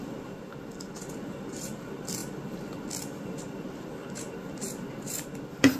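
Scissors snipping through cotton drill fabric strips, as faint, short snips repeated irregularly about half a dozen times over near-silent room tone.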